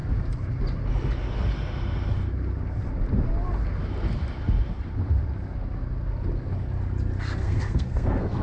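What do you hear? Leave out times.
A boat's engine running with a steady low hum, with wind buffeting the microphone. Scattered knocks and rustles of handling gear and a fish come on top of it.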